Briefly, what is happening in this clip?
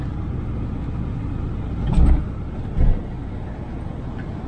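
Ram Promaster van driving slowly, heard from inside the cabin: a steady low rumble of engine and tyres on the road.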